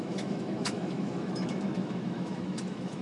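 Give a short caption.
Steady cabin noise of an airliner taxiing after landing: the low, even hum of the engines and air system, with a few sharp clicks from inside the cabin.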